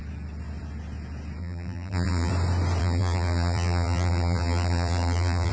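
A riverboat's engine running with a steady low drone under a rushing noise. Both grow suddenly louder about one and a half seconds in.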